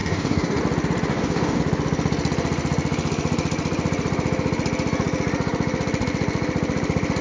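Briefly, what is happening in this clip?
Small engine of a Massey riding lawn tractor running steadily while the tractor is driven, with a rapid, even firing beat.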